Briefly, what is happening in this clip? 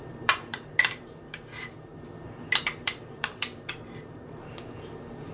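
A metal spoon taps and scrapes against glassware, knocking ginger garlic paste out of a small glass bowl onto raw beef.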